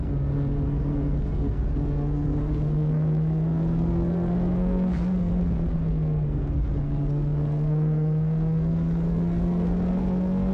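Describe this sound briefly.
Mazdaspeed MX-5's turbocharged 1.8-litre four-cylinder engine running hard at high revs on track, loud and unbroken, its pitch sagging and climbing again a couple of times.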